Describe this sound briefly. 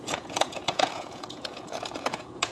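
Clear plastic packaging crinkling as it is handled: irregular crackles and clicks.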